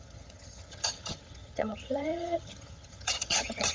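Utensil clinking and scraping against a bowl and scallop shells as sauce is dipped out and brushed onto scallops on a charcoal grill. A single click comes about a second in, and a quick run of sharp clinks near the end is the loudest sound.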